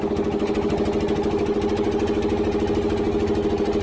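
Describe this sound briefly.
Tianli 1115 single-cylinder diesel inboard engine of a small wooden boat running at a steady, unchanging speed while the boat is under way.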